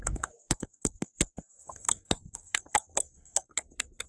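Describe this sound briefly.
A person's mouth making rapid clicks and pops in quick, uneven runs over a steady high hiss.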